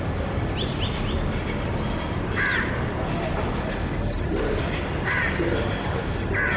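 Three short, harsh bird calls, about two and a half, five, and six and a half seconds in, with a few quick high chirps a second or so in. A steady low background rumble runs underneath.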